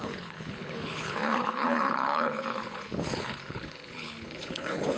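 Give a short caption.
Lionesses snarling and growling in repeated harsh bursts: defensive threat calls at a charging Cape buffalo.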